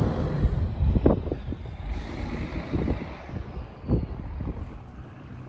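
Low engine rumble of a heavy truck in street traffic, loud at first and fading steadily away, with a few short knocks.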